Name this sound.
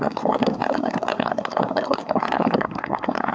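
underwater crackle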